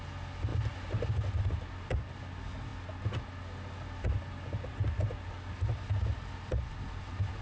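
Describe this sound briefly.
Computer keyboard keys clicking in irregular runs as code is typed, over a steady low electrical hum.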